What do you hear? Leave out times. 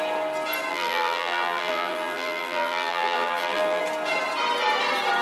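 Change ringing on a ring of eight church bells in a cathedral bell tower: the bells strike one after another without a break, their order shifting from row to row.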